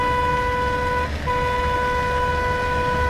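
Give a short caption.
Car horns of a festive convoy honking.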